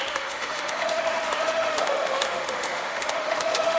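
Theatre audience applauding, with a steady held tone running beneath the clapping.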